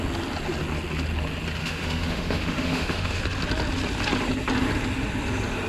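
Steady wind noise on the camera microphone mixed with tyre rumble as a 29-inch hardtail mountain bike rolls over brick paving, with a few light clicks and rattles from the bike.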